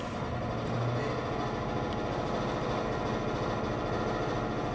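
Ex-Ginza Line electric railcar pulling away from a station, heard from the cab: a steady hum and running noise that gets louder about a second in as the car gathers speed.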